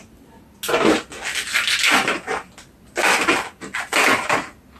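Latex modelling balloon squeaking and rubbing as it is twisted by hand, in several stretches starting about a second in.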